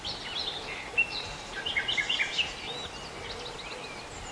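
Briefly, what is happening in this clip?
Several songbirds singing, many short high chirps and trills overlapping, over a faint outdoor background hiss.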